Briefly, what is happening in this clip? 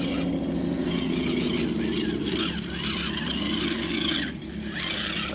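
Whine of a radio-controlled rock crawler's electric motor and gearbox, its pitch rising and falling with the throttle.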